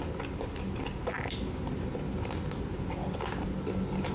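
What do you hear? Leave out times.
Close-up eating sounds: bites into a KitKat-coated chocolate ice cream stick bar and chewing, with scattered sharp clicks of the coating.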